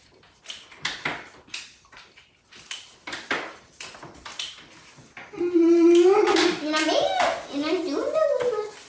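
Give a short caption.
Children's voices talking and murmuring at intervals, among short scratches and taps of felt-tip markers on paper and the table.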